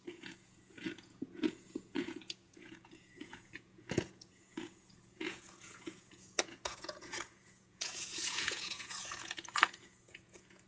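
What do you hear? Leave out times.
Close-up chewing of microwaved cornstarch chunks: a run of sharp, crisp crunches broken by several longer stretches of dense grinding crunch.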